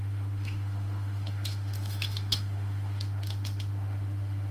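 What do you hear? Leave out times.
Paper cards and sticker sheets being handled and laid on a table: light rustles and scattered sharp clicks.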